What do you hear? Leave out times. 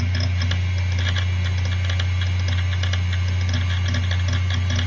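Iomega Jaz removable hard-disk drive running: a steady low hum with rapid, faint clicking from the drive as photos are read off the disk.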